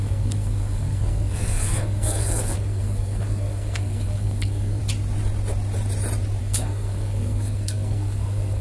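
Someone eating noodle soup from a clay pot. There is slurping about one and a half seconds in, and a few light clicks of chopsticks and a metal spoon against the pot, all over a steady low hum.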